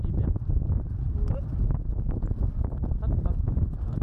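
Several racehorses galloping on turf close around the rider, with a dense, irregular patter of hoofbeats over a heavy rush of wind on a microphone carried by the galloping horse and rider.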